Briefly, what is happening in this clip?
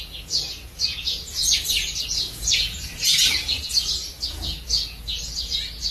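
Many small songbirds chirping without pause, short high calls overlapping throughout.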